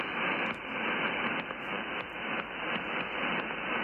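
Steady receiver hiss from an Elad FDM-DUO SDR transceiver, back on receive and tuned to an empty sideband channel. The hiss sounds thin, its top end cut off by the receive filter.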